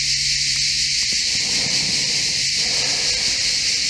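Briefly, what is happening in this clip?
Cicadas singing in a steady, continuous high-pitched chorus.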